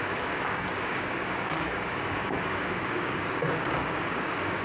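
Wooden spoon knocking and scraping against a steel pan a few times while stirring boiling milk, over a steady background hiss.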